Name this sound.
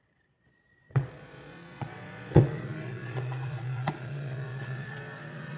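electric motor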